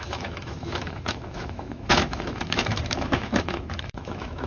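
Small clicks and light rustling of the sail fabric as hands unclip a clevis from a control horn on a model flying wing's frame, with one louder click about two seconds in.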